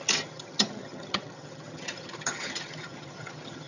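Plastic snap-circuit kit pieces being clicked together and set down on the plastic base grid and wooden desk: a handful of sharp, separate clicks and taps, the loudest two within the first second.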